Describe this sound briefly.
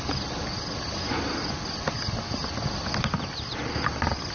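Insects trilling steadily.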